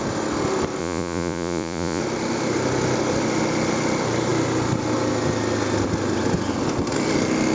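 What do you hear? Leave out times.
Kawasaki KLX250S single-cylinder four-stroke engine running while the bike rides downhill, its pitch rising and falling with the throttle.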